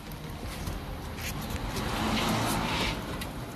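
Background vehicle noise: a low engine rumble that swells and fades again about two to three seconds in, like a vehicle passing, with a few faint knocks.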